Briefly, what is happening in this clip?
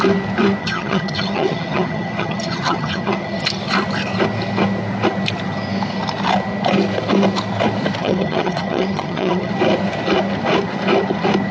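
Close-up crunching of freezer frost being chewed.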